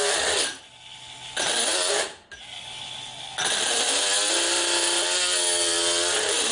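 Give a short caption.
Small geared micro electric drill whining as it drills a 1/4-inch bit into steel plate. The motor runs in four stretches.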